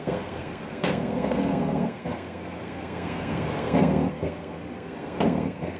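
Diesel engine of an International 9900i truck heard from inside the cab, its note surging and dropping off several times as the driver works the gear lever through the shifts. A couple of sharp clicks come through along with it.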